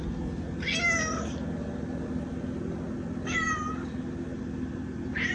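Domestic cat meowing three times, a couple of seconds apart, each call short and falling in pitch at the end, over a steady low hum.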